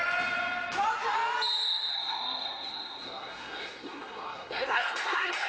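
A referee's whistle blown in one long steady blast of nearly two seconds, starting sharply about one and a half seconds in, stopping play. Spectators' voices and chatter in the gym surround it before and after.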